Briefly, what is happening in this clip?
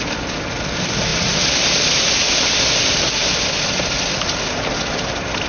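Heavy truck: a steady low engine rumble.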